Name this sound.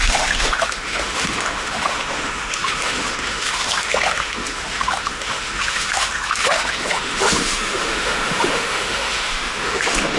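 sea waves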